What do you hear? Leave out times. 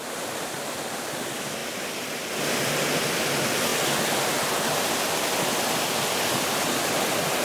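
Small woodland waterfall: water rushing steadily over rocks.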